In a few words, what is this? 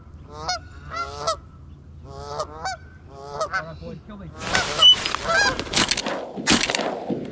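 goose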